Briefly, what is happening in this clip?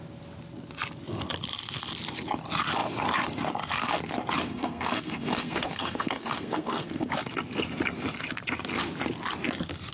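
Close-miked crunching and wet chewing of a sauce-dipped piece of tangsuyuk (Korean deep-fried sweet and sour pork), a dense, irregular run of crunches and mouth clicks.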